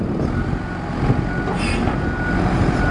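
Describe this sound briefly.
Cat D3K LGP crawler dozer's four-cylinder diesel engine running.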